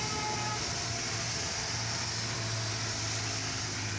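Steady hiss of rain with traffic on a wet road, led by a bus's engine humming as it drives past. A brief tone sounds in the first second.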